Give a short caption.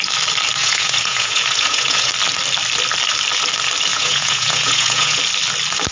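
A whole fish sizzling as it fries in shallow oil in a nonstick pan.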